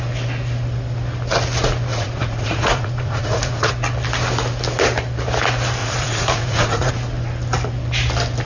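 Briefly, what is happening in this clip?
Crinkling and rustling of a glossy plastic mailer bag as packaged items are pulled out of it and set down, in scattered short crackles.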